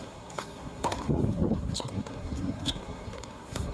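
Tennis rally on a hard court: a series of sharp, short pops from ball strikes and bounces, about one a second, with footsteps and low rumbling noise underneath.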